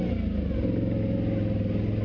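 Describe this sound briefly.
Off-road vehicle engine running hard along a dirt trail, its pitch rising and falling as the throttle opens and closes.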